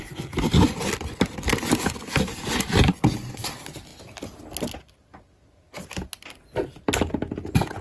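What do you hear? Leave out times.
Handling noise from a fabric drone shoulder bag being turned over and opened by hand: irregular rustling and scraping with small clicks and knocks, in bursts broken by a few short silent pauses.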